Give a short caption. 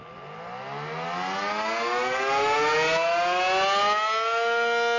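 ACA Cyclone 125 outdoor warning siren winding up.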